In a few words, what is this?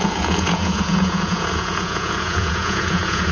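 pouring water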